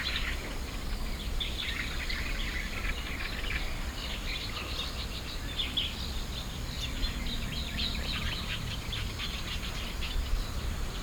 大埤池產業道路, Dawu Township - Bird and Dog
Mountain Settlement, Bird call, Traffic sound, Dog barking
Binaural recordings, Sony PCM D100+ Soundman OKM II
Taitung County, Taiwan